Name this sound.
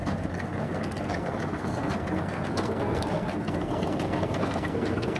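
steam locomotive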